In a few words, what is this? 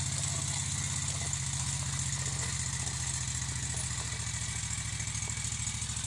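utility vehicle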